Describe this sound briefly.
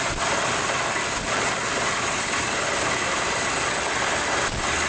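Borewell drilling rig running on compressed air from an air compressor: a loud, steady mechanical noise with a strong hiss, and a few scattered sharp knocks.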